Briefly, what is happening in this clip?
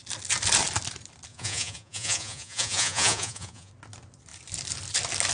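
Foil trading-card pack wrappers crinkling as packs are torn open by hand, in several separate bursts with short pauses between them.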